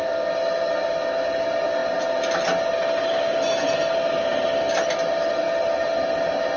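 Tatra T6A5 tram accelerating, heard from the driver's cab: a steady whine over a running rumble, with a few short clinks and rattles around two and a half, three and a half and four and a half seconds in.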